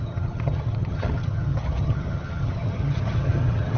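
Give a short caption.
Footsteps of a person walking over grass and onto a dirt path, heard from a handheld phone, over a steady low rumble.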